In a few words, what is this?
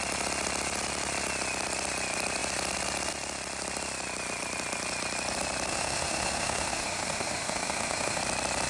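model engine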